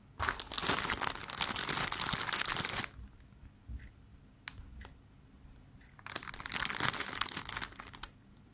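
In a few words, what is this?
plastic bag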